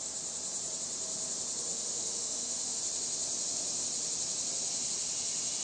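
Cicadas buzzing in a steady high chorus that grows a little louder over the first couple of seconds, over a low, even rumble of distant traffic and breeze.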